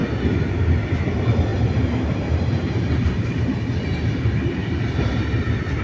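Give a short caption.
Container wagons of an intermodal freight train rolling steadily past at speed, a continuous rumble of wheels on the rails.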